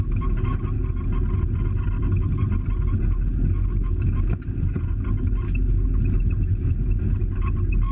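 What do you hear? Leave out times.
Fiat Palio rally car's engine driven hard on a gravel stage, heard from inside the stripped cabin. Its pitch rises and falls as it accelerates and changes gear, over a steady din of tyre and gravel noise.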